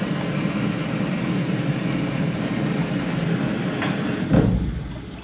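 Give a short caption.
Water rushing into a wet bench's quick dump rinse (QDR) tank as it fills from the bottom, a steady hiss.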